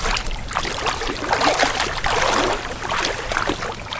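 Irregular splashing in shallow river water as a man wades and handles a freshly snagged fish at the water's edge.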